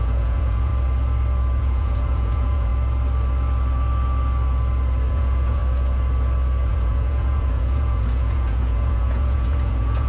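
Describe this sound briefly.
Fendt 936 tractor running steadily under load as it pulls a seed drill across the field: an even, deep engine drone with a faint steady whine above it.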